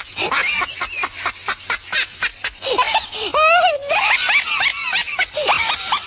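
High-pitched giggling laughter in quick, repeated pulses, several a second, rising into a squealing stretch about three and a half seconds in, then cut off abruptly at the end.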